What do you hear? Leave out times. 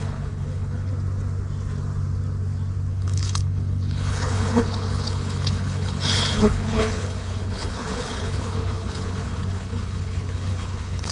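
A swarm of dwarf honey bees buzzing in a steady low hum around their freshly cut wild comb.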